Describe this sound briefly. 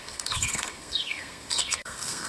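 Birds singing: many short whistled notes that slide down in pitch, with some buzzier notes higher up, over a faint outdoor background. A handful of sharp single clicks, the loudest sounds, stand out at spaced intervals.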